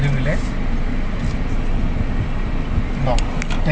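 Steady low rumble of a car driving, heard from inside the cabin: engine and road noise, with a few faint clicks near the end.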